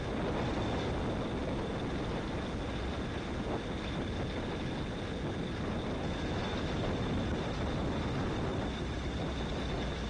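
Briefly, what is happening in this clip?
Ninja kart running at racing speed, heard from a camera mounted on the kart: a dense, steady mechanical rumble with road and spray noise and a thin high whine held throughout.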